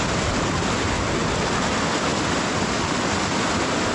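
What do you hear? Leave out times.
Floodwater rushing steadily in a loud, even wash of noise.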